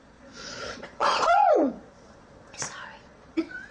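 A woman sneezes once into her hand: a breathy intake about half a second in, then the loud sneeze with a voiced cry falling in pitch, and a short breath out near the end.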